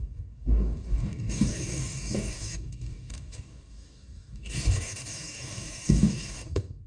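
A mousetrap car's wheel and threaded-rod axle spinning in their bearings, making two spells of whirring rattle with a few knocks in between, the first about one and a half seconds in and the second, longer, near the middle.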